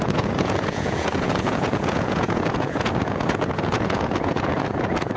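Wind buffeting a microphone held at the window of a vehicle moving at highway speed, over steady road and engine noise.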